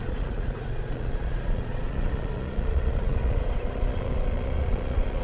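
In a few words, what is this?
motorcycle engine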